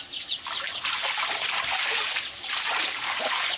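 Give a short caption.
Water running from a hose into a plastic basin, with splashing as leafy greens are rinsed and rubbed by hand in a metal bowl of water.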